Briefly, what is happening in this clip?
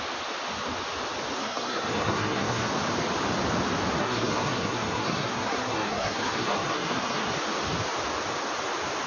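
Sea surf breaking and washing up a sandy beach.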